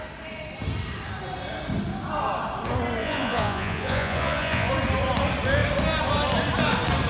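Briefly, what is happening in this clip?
Basketballs bouncing on a hardwood gym floor, many sharp bounces through the whole stretch, over a steady background of many people's voices.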